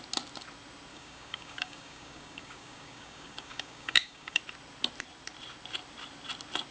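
Sparse small clicks and taps of hand work on a Kodak Retina I camera's metal top plate while two small screws are taken out; the sharpest click comes about four seconds in.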